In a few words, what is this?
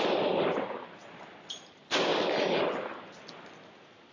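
rifle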